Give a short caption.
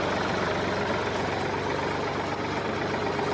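An engine or motor running steadily.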